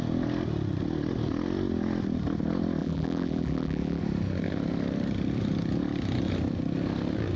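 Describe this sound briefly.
Honda CRF150L trail motorcycle's single-cylinder four-stroke engine running while being ridden, its pitch rising and falling again and again as the throttle opens and closes.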